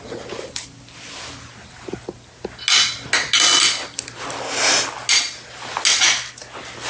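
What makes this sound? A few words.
pedal exerciser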